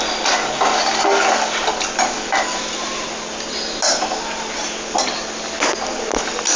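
Steel ladle stirring jaggery melted in water in a stainless steel pot, clicking and knocking lightly against the pot at irregular intervals, with one louder knock about four seconds in.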